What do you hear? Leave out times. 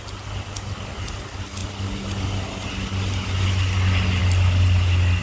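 A motor vehicle passing by.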